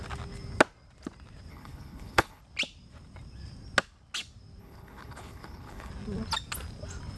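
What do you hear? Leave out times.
Wenzel hatchet chopping into a log.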